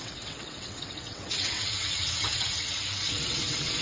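Sliced onions frying in oil in an aluminium pot, a steady sizzle. It jumps louder about one and a half seconds in and stays even after that.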